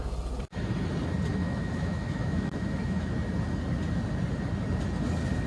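Sleeper bus cabin: a low steady hum for about a second, then a louder, even engine and road drone from the moving bus, with a faint steady high whine.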